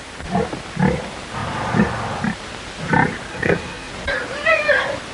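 Pigs grunting in short, separate grunts, about six of them over four seconds, while the pigs roll about drunk on fermented grape-juice leavings.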